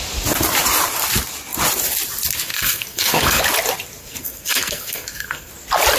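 Footsteps of someone in rubber boots picking through dead brush and shallow pond water: dry sticks crunching and snapping underfoot and water sloshing, in irregular steps with pauses between them.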